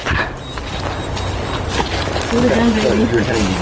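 Footsteps on dry leaf litter along a trail, with one sharp thump just after the start. Faint voices come in during the second half.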